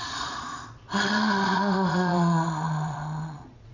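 A woman's breathy intake of breath, then one long, drawn-out wordless vocal sound of admiration that falls slowly in pitch and fades.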